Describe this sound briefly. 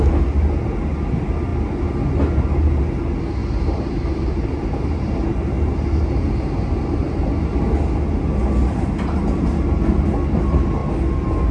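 Cabin ride noise of an Alstom Citadis X05 electric tram running along the track: a steady low rumble from the wheels on the rails with a few sharp clicks.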